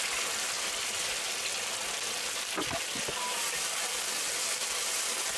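Mushrooms and fillet medallions sizzling steadily in a frying pan, a wet frying hiss, with one metal clink of tongs against a steel bowl about two and a half seconds in. The sizzle grows brighter a little later as the mushrooms are spread over the pan.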